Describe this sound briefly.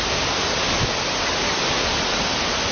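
Steady, loud rush of white water cascading over the boulders of a rocky river below a waterfall, with a few brief bumps.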